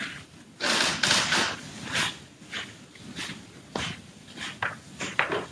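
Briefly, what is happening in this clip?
Shuffling footsteps with swishing cloth and rustling paper as a person in a long robe gets up and walks a few steps: a string of irregular soft knocks and swishes.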